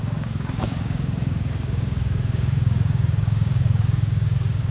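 A motor vehicle's engine running with a low, even throb, growing louder for a couple of seconds in the second half, over a steady outdoor hiss.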